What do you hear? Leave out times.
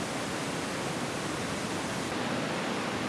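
Athabasca Falls: the Athabasca River's whitewater pouring through a rock gorge, a loud, steady rushing noise.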